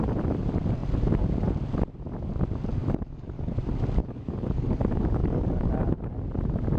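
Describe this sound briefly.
Wind buffeting the camera microphone: a loud, rumbling rush of noise that dips briefly a few times.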